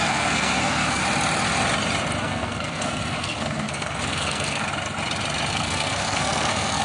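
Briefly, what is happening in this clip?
Diesel engines of Sonalika farm tractors running steadily, a continuous engine drone with no break throughout.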